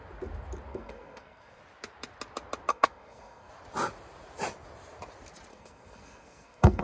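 Light taps from a GSI Java Mill hand coffee grinder being knocked to empty the ground coffee into an AeroPress: a quickening run of about eight short, slightly ringing taps about two seconds in, two more knocks a second or so later, and a louder thump near the end.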